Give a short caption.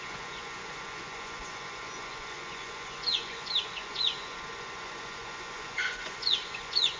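Birds calling outdoors.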